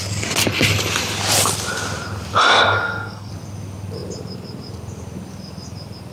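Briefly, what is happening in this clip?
Rustling and a few sharp clicks close to the microphone.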